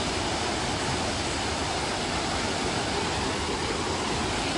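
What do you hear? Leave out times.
Steady rush of water on a surf-simulator ride, pumped in a fast thin sheet up a padded slope under a bodyboarder.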